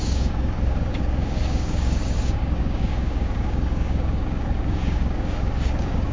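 Truck engine idling in a steady low drone heard from inside the cab, with short slurps as rice noodles are sucked in, near the start and again around two seconds in.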